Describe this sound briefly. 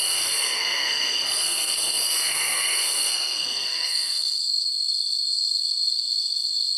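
Insect chorus: a steady high-pitched trill that holds throughout.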